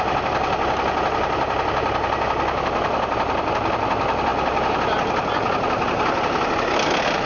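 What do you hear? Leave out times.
A 1966 REO truck's engine running at a steady idle.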